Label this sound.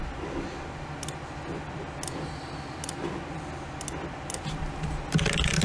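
keyboard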